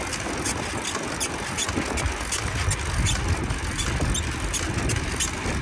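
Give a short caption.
Bicycle riding noise picked up by a handlebar-mounted camera: steady tyre and road noise with many small clicks and rattles.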